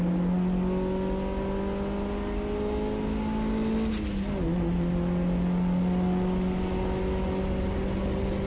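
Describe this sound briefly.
2001 Mazda Miata NB2's four-cylinder engine heard from the cockpit, accelerating hard on track.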